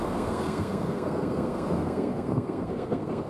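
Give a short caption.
Steady noise of a motor vehicle under way on the road, engine and road noise rising and falling a little.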